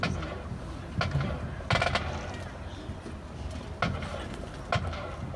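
Scattered sharp knocks and clacks, six or so at uneven intervals, over a low rumbling background.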